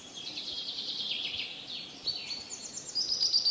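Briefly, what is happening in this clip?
Small songbirds singing.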